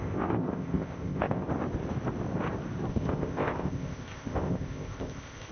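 Wind buffeting the camera's microphone in a steady low rumble, with footsteps crunching on a dirt trail about once a second.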